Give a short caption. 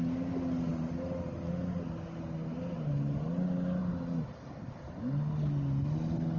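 Watercraft engine running, its pitch rising and falling with the throttle.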